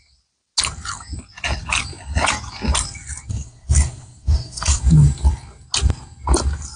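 Close-miked chewing of steamed balut (fertilized duck egg), wet smacking and crunching strokes at about two a second, starting about half a second in.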